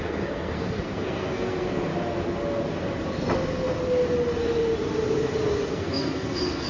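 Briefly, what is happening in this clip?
Nankai 'Tenku' sightseeing train arriving slowly at a station: a low rumble under an electric motor whine that falls steadily in pitch as the train slows.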